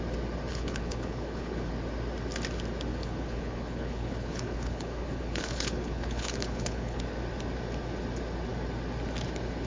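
Scattered crinkles and faint clicks of clear plastic bags of round resin diamond-painting drills being handled and turned, the drills shifting inside, with a denser cluster of crinkling about five and a half seconds in. A steady low hum runs underneath.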